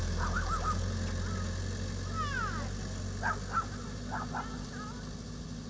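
Small covered truck's engine running with a steady low hum as it drives off across a field, easing slightly toward the end. Short bird calls sound over it, some sliding downward, most of them in the second half.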